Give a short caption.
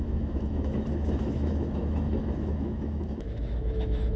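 Engine running with a steady low drone.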